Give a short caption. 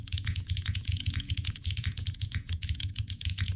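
Continuous typing on a cruelworld CW88 mechanical keyboard with lubed Cherry MX Black linear switches, a polycarbonate plate, gasket mounting and GMK keycaps: a dense, steady stream of keystrokes.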